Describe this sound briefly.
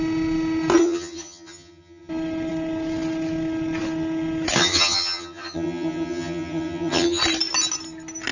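Hydraulic press running with a steady motor hum while its platen crushes a decorative bottle ornament.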